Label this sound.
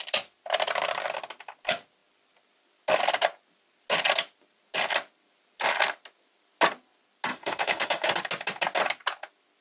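magnetic balls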